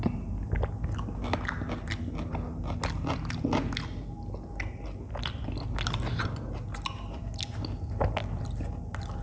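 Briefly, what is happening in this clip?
Close-up eating sounds from a toasted aloo sandwich: the bread being bitten and chewed with mouth open, with many small crunches and clicks scattered throughout.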